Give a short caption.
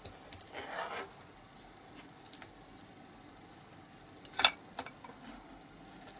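Small die-cast metal parts of a Corgi Simon Snorkel model's boom clicking and clinking as they are handled and pinned together.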